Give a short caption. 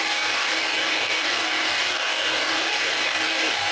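Milling machine spindle running steadily, a continuous mechanical whir with many steady whining tones, while a number 2 centre drill is fed into a metal part to start a hole.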